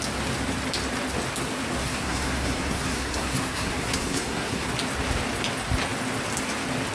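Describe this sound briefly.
Steady rain falling, with many close drip ticks and a few louder single drop knocks scattered through.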